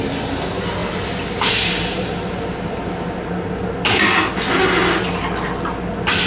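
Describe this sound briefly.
Stainless-steel railcar toilet in a Metro-North M7 restroom flushing.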